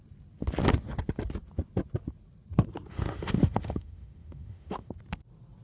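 Handling noise from a phone camera being moved about: two spells of rubbing and crackling, then a couple of sharp clicks near the end.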